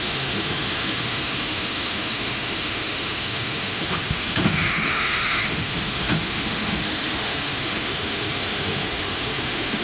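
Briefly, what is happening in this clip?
CNC milling machine cutting a linen phenolic cylinder held in a rotary indexer: a steady hiss over a low hum.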